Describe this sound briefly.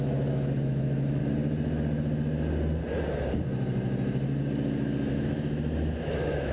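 Caterpillar C175-20 V20 diesel in a mining haul truck, run near full throttle as the truck accelerates up through its gears, its pitch dropping back at each upshift.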